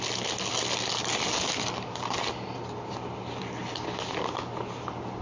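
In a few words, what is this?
plastic wrapper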